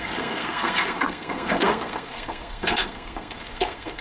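Metal tongs and wire grill racks of a charcoal barbecue clinking together as the grill is put back and the meat moved, a handful of sharp clinks, the loudest about two seconds in. Chicken sizzles faintly on the coals underneath.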